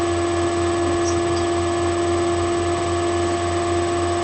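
Steady electrical hum with a constant pitched tone over faint room noise; nothing else stands out.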